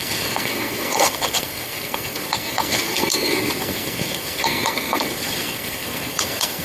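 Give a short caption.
Gloved hands working the old o-ring off a 2013 Chevy Trax's oil filter housing cap: light scraping and rubbing, broken by sharp clicks that often come in pairs.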